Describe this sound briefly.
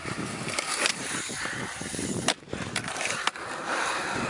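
Skateboard wheels rolling on asphalt, a continuous rough rumble, broken by several sharp clacks of the board striking the pavement.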